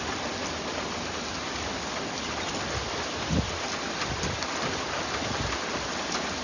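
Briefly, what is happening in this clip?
Steady rain falling on a wet street, lawns and parked cars, an even hiss.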